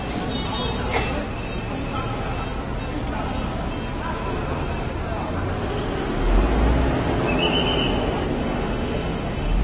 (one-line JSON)
{"title": "Taipei, Taiwan - Intersection", "date": "2012-01-08 21:07:00", "description": "Intersection, Rode NT4+Zoom H4n", "latitude": "25.04", "longitude": "121.52", "altitude": "18", "timezone": "Asia/Taipei"}